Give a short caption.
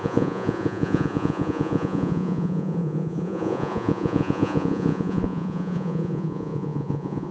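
Ski-Doo Summit X snowmobile's two-stroke 800 engine revving up sharply several times under throttle and easing off slowly between.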